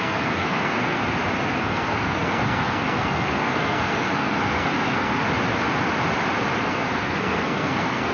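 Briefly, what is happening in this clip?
Heavy rain falling steadily on a tin roof: a loud, even rushing hiss that does not let up.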